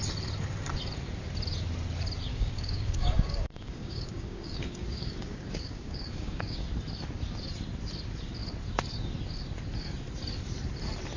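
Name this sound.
campfire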